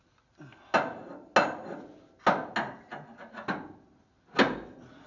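About five sharp metallic knocks at irregular intervals, each with a short ringing tail, from the steel engine-cradle tubing being struck and worked into place under the car.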